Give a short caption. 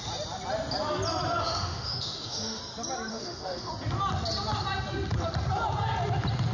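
Live basketball play on a hardwood gym floor.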